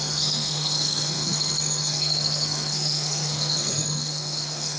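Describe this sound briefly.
Night insect chorus: a steady, high-pitched trilling.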